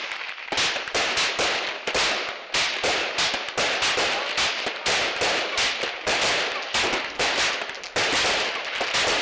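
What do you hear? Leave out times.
100-shot firework cake firing.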